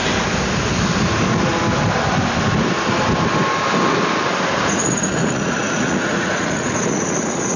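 Tokaido Shinkansen train running at the station platform, a loud steady rushing noise, with a high hiss coming in suddenly a little past halfway and carrying on.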